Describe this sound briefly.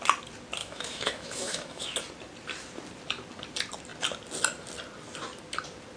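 A person chewing a mouthful of rice eaten by hand, with many small wet mouth clicks and smacks.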